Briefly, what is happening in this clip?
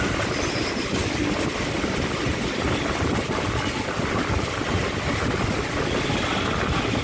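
Suburban electric multiple-unit train running, heard from inside a moving coach at an open window or door: a steady rush of wheels on rail and passing air.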